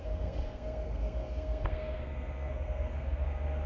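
Steady low background rumble with a faint constant hum, and one faint click about two seconds in.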